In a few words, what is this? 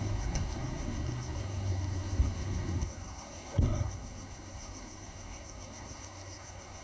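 knocks and insects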